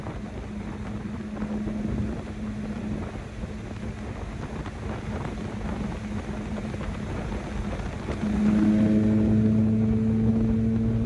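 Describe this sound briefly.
Stock four-cylinder engine of a Chevrolet S10 pickup running steadily under way, with a hum of wind and road noise.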